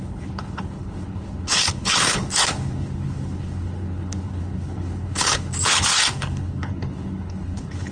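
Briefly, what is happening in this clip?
Cordless ratchet running in short bursts as it tightens the nut on a tractor's throttle bracket.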